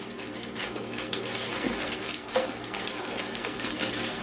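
Plastic bag of baby carrots crinkling and rustling as it is worked open, with the carrots tumbling out of it into a slow cooker's crock near the end.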